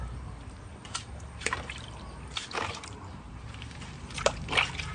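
Hands swishing snake innards through water in a plastic basin, with several separate splashes and drips.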